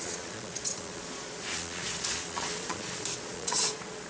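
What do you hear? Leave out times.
Thin wheat noodles boiling in a wok of water and stirred with metal tongs: a steady bubbling hiss.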